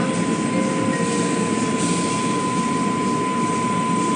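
Automatic car wash heard from inside the car: spinning cloth brushes and water spray working over the body and windscreen, a steady mechanical rumble with a thin high tone running through it. A short sharp click comes near the end.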